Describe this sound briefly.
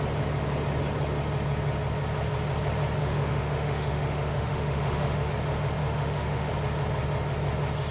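Cummins ISX 14.9-litre inline-six turbo diesel of a 2000 Freightliner FLD semi truck idling steadily.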